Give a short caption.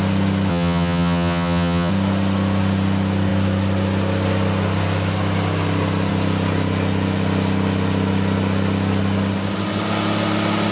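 Diesel engine of a GE 80-ton center-cab switcher locomotive running hard and steadily under load, on only one of its two Cummins diesels after the other failed.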